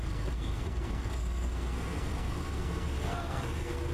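Bus engine running under way with a steady, heavy low rumble, heard inside the driver's cab.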